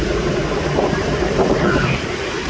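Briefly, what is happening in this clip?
Motorboat engine running under way while towing a tube, a steady low hum with rushing water from the wake.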